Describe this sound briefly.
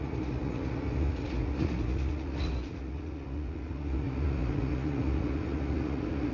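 Cabin sound inside a moving Volvo B12BLE bus: the rear-mounted diesel engine drones low, its pitch stepping up and down with speed and gear changes, under a steady loud hum from the air conditioning, which is noisy enough to drown out talk.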